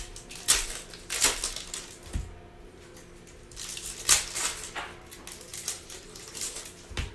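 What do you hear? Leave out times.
Trading-card pack wrappers crinkling and tearing as Panini Hoops basketball packs are torn open by hand, in short scattered bursts over a faint steady hum.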